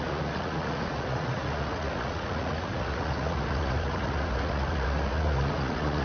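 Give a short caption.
Creek water flowing steadily over rocks, an even babble with no breaks.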